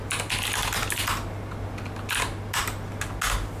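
Typing on a computer keyboard: a quick run of keystrokes in the first second or so, then a few separate key presses spread over the rest, as a terminal command is typed and run.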